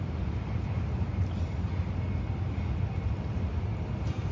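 Steady low rumble of a Shinkansen bullet train running at speed, heard from inside the passenger cabin.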